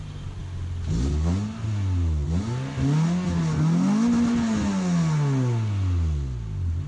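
Toyota Celica GT-S's 2ZZ-GE four-cylinder engine revved through a freshly fitted used AP XLerator cat-back exhaust: a moment of idle, then several blips rising and falling, the longest and highest in the middle, and a short idle before a new rise at the end. The revving is blowing rusty dust and debris out of the second-hand exhaust.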